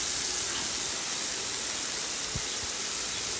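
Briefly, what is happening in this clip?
Thin-sliced sirloin steak meat sizzling steadily on a hot Blackstone flat-top griddle.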